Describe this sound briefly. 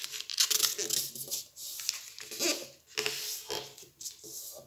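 Yellow paper being folded and creased by hand, with irregular rustling and scraping as fingers slide along and press the folds.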